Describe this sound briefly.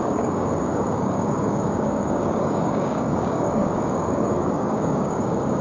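Summer insect chorus.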